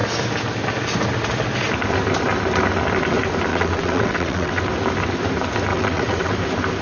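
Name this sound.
boiling pot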